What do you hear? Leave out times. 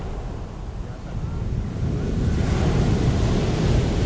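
Pacific Ocean surf breaking on a pebble beach, with wind on the microphone.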